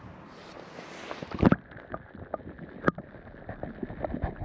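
A camera plunging into a tide pool: a rising rush of water ends in a splash about one and a half seconds in. The sound then turns muffled underwater, with scattered clicks and knocks, one sharper click about three seconds in.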